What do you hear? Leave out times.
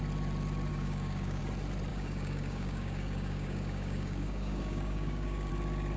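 Kubota L3400 compact tractor's diesel engine running steadily, heard up close from the operator's seat.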